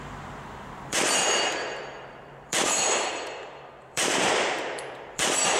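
Four shots from a Glock 17 9mm pistol, the first about a second in, then roughly one every second and a half, each followed by the steel plate target ringing out and fading after the hit.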